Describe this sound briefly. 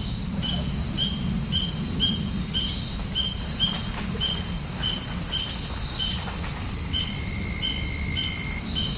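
Crickets and other night insects trilling steadily.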